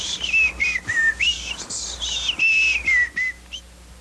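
A person whistling a short, breathy tune of several notes that step up and down, ending with a brief high note.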